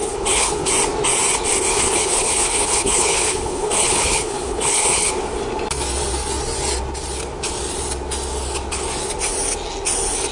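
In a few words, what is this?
spray paint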